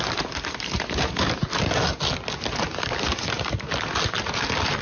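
Paper gift bag being handled and pulled open, its wrapping paper crinkling and rustling in a dense, irregular crackle.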